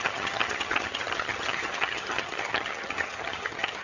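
Audience applauding: many hands clapping densely and steadily, beginning to thin out near the end.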